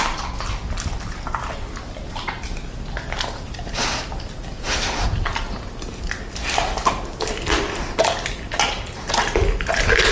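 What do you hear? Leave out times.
A Doberman chewing and crunching raw chicken bones.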